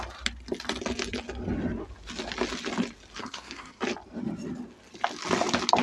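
Hands squeezing and crumbling reformed gym chalk dyed green, a run of soft crunches and dry powdery crackles that come in uneven bursts, thickest about a third of the way in and again near the end.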